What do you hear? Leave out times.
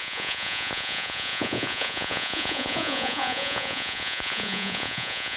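Pork and shrimp sizzling steadily on a tabletop mookata grill pan, with occasional sharp clicks of tongs against the pan as the pieces are turned.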